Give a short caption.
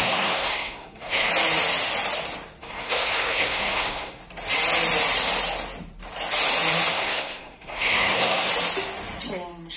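Brother KH930 knitting machine's lace carriage pushed back and forth along the needle bed, a rushing mechanical clatter on each pass.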